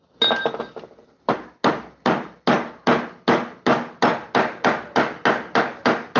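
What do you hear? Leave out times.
Hammer blows on steel at a bench vise, driving a newly made brass bushing into a bus door hinge.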